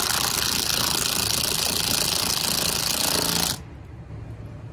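Cordless 1/4-inch impact driver hammering a Phillips screw through the rear mudguard into a plastic screw clip: a loud, fast rattling that stops suddenly nearly four seconds in as the screw seats.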